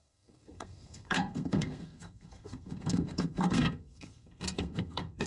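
Metal handling noise from an Atwood RV furnace's burner and gas-valve assembly being worked loose and pulled out of its housing: irregular clunks, clicks and rattles starting about half a second in.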